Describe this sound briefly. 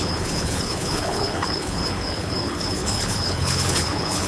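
Insect trilling steadily, a high, evenly pulsing tone, over a low background hum.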